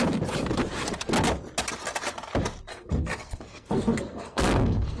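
A rapid, irregular series of loud thumps and bangs against the body of a car, heard from inside, with one very loud bang near the end.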